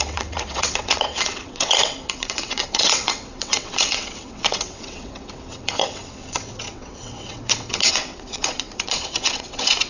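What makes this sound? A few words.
tapping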